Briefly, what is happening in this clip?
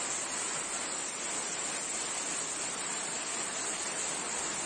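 Heavy rain pouring down in a steady, unbroken roar, drumming on corrugated metal roofs.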